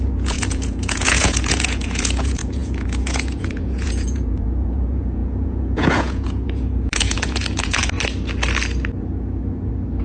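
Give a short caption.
Plastic courier mailer bag being handled and torn open.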